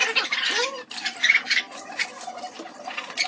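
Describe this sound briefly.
Hand-plucking wet, scalded chicken: feathers torn from the skin with short scratching, rubbing and dripping sounds over a plastic basin.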